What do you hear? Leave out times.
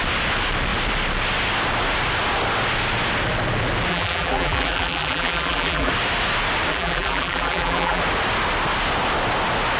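Loud, steady rush of wind over an on-ride camera's microphone, mixed with the running noise of the Millennium Force train, an Intamin steel giga coaster, travelling the track at speed.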